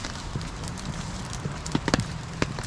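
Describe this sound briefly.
Footsteps knocking on the deck of a pedestrian walking bridge: irregular sharp knocks over a steady low rumble.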